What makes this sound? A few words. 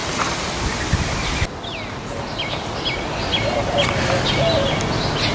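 birds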